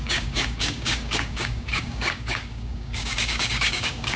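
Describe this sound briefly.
Orange buffer block rubbed quickly back and forth over a long coffin-shaped artificial nail, making rapid scratchy sanding strokes in runs broken by brief pauses.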